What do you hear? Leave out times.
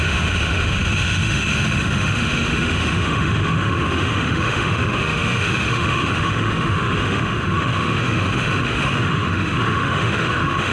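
Suzuki Bandit 1250S motorcycle running at road speed, its engine drone buried under steady wind rush over the microphone.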